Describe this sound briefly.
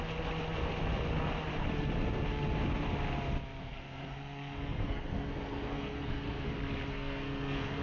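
Brushless electric motor of an RC model speedboat whining at speed over the rush and splash of water off the hull.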